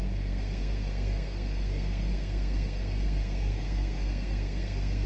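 Steady background hiss with a low, even hum underneath: the recording's room tone and microphone noise, with no distinct events.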